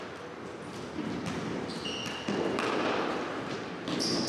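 Futsal ball being kicked and bouncing on a wooden sports-hall floor, the sharp knocks echoing in the hall, with short high squeaks of sneakers on the floor.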